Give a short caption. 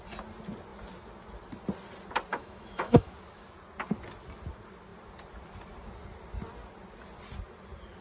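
Honeybees buzzing around opened hives, a steady hum. Scattered sharp knocks and taps from wooden hive boxes and lids being handled.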